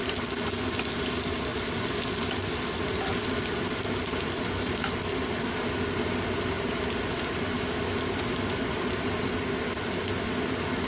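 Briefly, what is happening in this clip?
Sliced shallots and garlic sizzling steadily in hot oil in a nonstick wok, stirred with a spatula that clicks and scrapes against the pan now and then.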